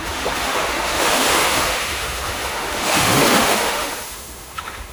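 Sea waves washing in, a steady hiss that swells twice, most strongly about three seconds in, then fades away.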